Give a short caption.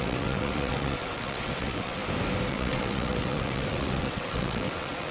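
A 4.8 m core veneer drying machine running.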